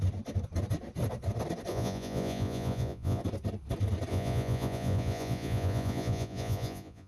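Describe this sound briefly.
Japanese pull saw cutting a tenon in eucalyptus hardwood held in a bench vise.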